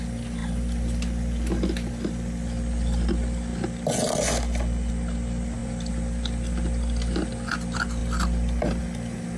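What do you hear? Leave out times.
White plastic spatula scraping and crunching soft frost inside a freezer, in quick strokes.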